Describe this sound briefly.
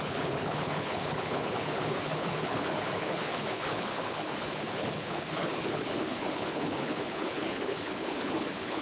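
Typhoon rainwater pouring down a pebble-studded stone wall like a small waterfall and splashing onto wet tiled paving, with the rain falling around it: a steady rushing of water.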